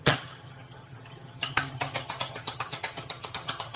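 A deck of tarot cards being shuffled by hand. A single sharp snap comes just after the start, then from about one and a half seconds in, a quick run of light card clicks.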